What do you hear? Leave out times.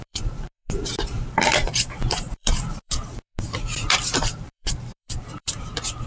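Trading cards being flipped through by hand: a string of quick, light papery flicks and clicks.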